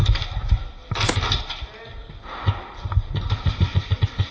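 Footsteps and gear knocks of an airsoft player moving on a concrete floor: a run of short thumps that comes faster in the second half. One sharp crack sounds about a second in.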